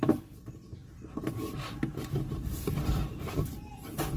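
Screwdriver working the adjustment screw on a steel concealed cabinet hinge: a few light metal clicks at the start and again near the end, with low scraping and handling noise between.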